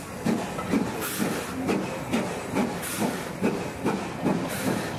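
Steam-hauled passenger coaches rolling slowly past, their wheels clicking over the rail joints in a regular clickety-clack of about two to three beats a second, over a steady hiss of running noise.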